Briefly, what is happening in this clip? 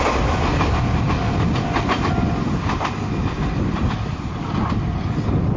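Ichibata Electric Railway 3000 series electric train (ex-Nankai 21000 series) running past.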